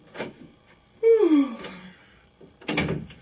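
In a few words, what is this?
voice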